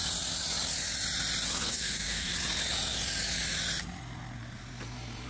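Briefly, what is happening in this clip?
A foam cannon on an electric pressure washer spraying foam onto a car.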